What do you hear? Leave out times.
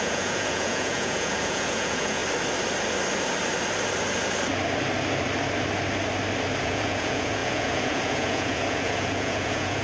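Tu-95MS bomber's turboprop engines and contra-rotating propellers droning steadily, heard inside the aircraft in flight.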